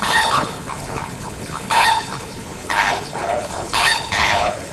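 A flock of flamingos honking, with a loud burst of overlapping calls about once a second.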